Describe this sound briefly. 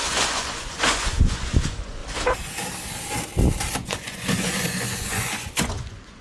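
Unpacking a metal rolling tool cart: plastic wrapping rustling and crinkling and cardboard scraping.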